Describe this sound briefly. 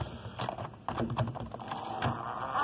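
Hands working on a STIHL MS 194 T chainsaw's plastic housing and bar nut with hand tools: an irregular run of short scrapes and rubbing, broken by a few sharp clicks.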